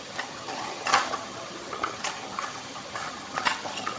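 Dry breadsticks cracking and crunching under a boot sole pressed down on them: an irregular scatter of faint, sharp snaps, the loudest about a second in.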